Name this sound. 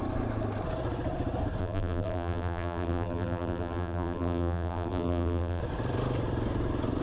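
motorcycle engine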